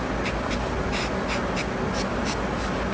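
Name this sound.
marker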